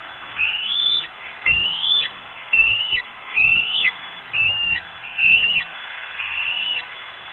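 Young bald eagle calling: a series of about eight high, drawn-out whistled calls, roughly one a second, each ending in a sharp drop in pitch, stopping shortly before the end.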